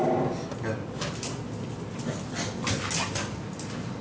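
A pit bull gives a short whine, then a scatter of sharp clicks and scuffs follows as it stirs and gets up to jump for a raised rubber ring.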